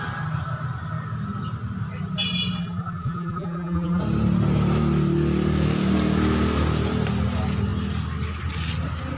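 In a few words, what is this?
vehicle engine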